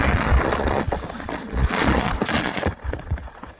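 Irregular soft scuffs, crunches and rustles of a person moving about in snow in winter clothing, beginning with a short noisy burst and fading out near the end.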